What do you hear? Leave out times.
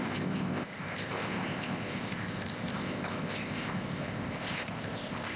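Swollen floodwater rushing and lapping, with frequent short splashes over a steady low hum.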